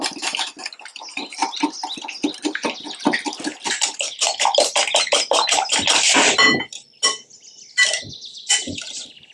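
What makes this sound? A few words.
birds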